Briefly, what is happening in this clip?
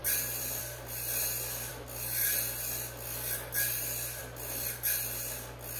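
Electric piston ring gap grinder.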